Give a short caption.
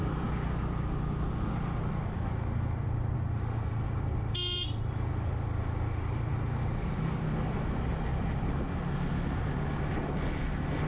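Yamaha MT-15 motorcycle's single-cylinder engine running steadily under way, with road and wind noise.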